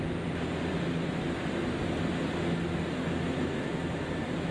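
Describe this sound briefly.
Nankai 6300-series electric commuter train running along the platform as it pulls away: a steady loud rumble of wheels and motors, with a whine that rises in pitch as the train picks up speed.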